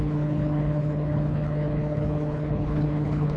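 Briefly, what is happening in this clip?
Diesel engines of an offshore crew transfer vessel running steadily as it passes close by: a continuous hum with several steady pitched tones over a rushing noise, broken by a few abrupt cuts.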